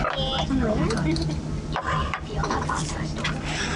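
Plates and cutlery clinking on a restaurant table, with a couple of sharp clicks, over a steady low hum and background voices.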